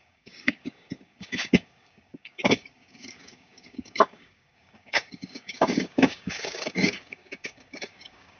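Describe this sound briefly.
Irregular clicks, scrapes and rubbing of hand work on a steel plate: pliers gripping and turning a rusty threaded stud and small metal parts being handled.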